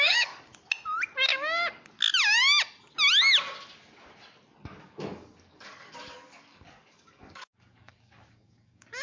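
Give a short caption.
Indian ringneck parakeet vocalizing.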